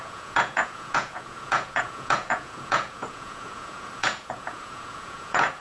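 Metal tapping on metal at a milling machine's workpiece and clamp: about fifteen short, ringing clinks, irregularly spaced, with a lull in the middle and a quick run of them near the end.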